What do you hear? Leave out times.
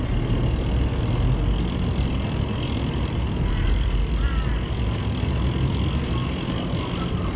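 Steady low rumble of riding a beach cruiser converted to an electric bike with a 1500 W rear hub motor.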